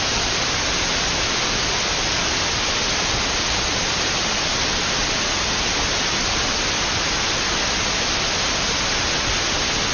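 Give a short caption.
Steady, even hiss with nothing else in it, strongest in the highs: the background noise of a screen recording's microphone or audio input with no one speaking.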